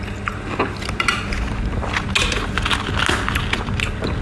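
Close-miked eating sounds: chewing, with scattered sharp crackles and clicks as a crispy piece of fried food is broken apart by hand, two louder cracks in the second half.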